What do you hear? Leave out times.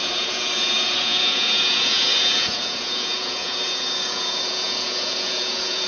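Kogan SmarterHome LX16 robot vacuum cleaner running: a steady suction rush with a high, thin whine and a lower hum.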